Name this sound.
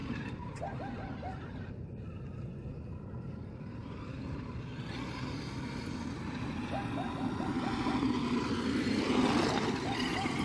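RC truck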